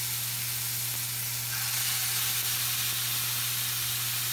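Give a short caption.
Two marinated filet mignon steaks searing in hot grapeseed oil in a nonstick frying pan.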